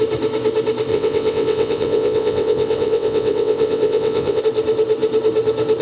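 Hobart N50 stand mixer running on speed 2 with its flat paddle creaming sugar for cookie dough. The motor and gear drive give a steady hum with a fast, even pulsing.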